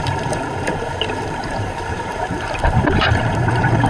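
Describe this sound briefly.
Underwater sound heard through a camera housing.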